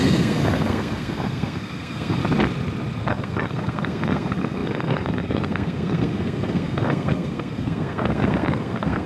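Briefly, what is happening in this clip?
Wind buffeting the microphone of a vehicle moving at highway speed, over a steady rush of road noise. The rush swells and dips in gusts.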